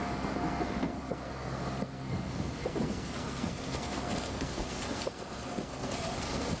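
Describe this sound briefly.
Heavy farm machinery running steadily, a diesel engine drone with broad mechanical noise and some wind on the microphone.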